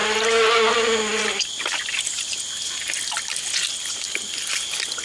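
A flying insect buzzing close by in a steady pitched drone that cuts off about one and a half seconds in. Only faint scattered clicks and a thin high hum follow.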